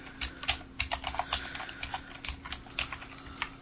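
Computer keyboard typing: an irregular run of quick key clicks, over a faint steady hum.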